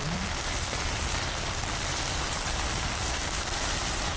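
Small freshwater shrimp and little fish cooking in spiced liquid in a wok over a wood fire: a steady bubbling, sizzling hiss.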